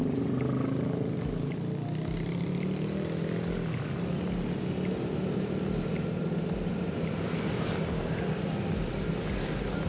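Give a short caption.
Engine of the road vehicle being ridden, running continuously at travelling speed with road and wind noise.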